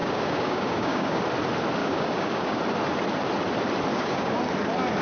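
Shallow, rocky river rushing steadily over its riffles.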